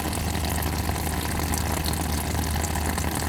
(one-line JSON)
{"title": "Grand Glaize Creek, Valley Park, Missouri, USA - Drainage Pipe", "date": "2020-12-20 14:56:00", "description": "Drainage Pipe Study. Large steel drainage pipe running through the embankment of Grand Glaize Creek. A rivulet of water is emptying out of pipe and falling about 2 feet onto a creek bed of rocks and leaves. 0-30: narrow MS stereo recording. 30-1:00: narrow MS stereo and hydrophone in pipe. 1:00-1:30: hydrophone alone. 1:30-2:00 stereo contact mics attached to pipe on either side of rivulet", "latitude": "38.56", "longitude": "-90.46", "altitude": "120", "timezone": "America/Chicago"}